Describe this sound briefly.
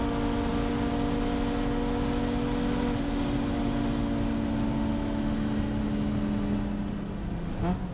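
Honda K20 four-cylinder engine in a Civic accelerating hard from a standing start, heard from inside the cabin.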